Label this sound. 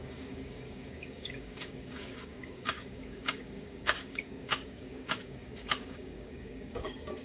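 strainer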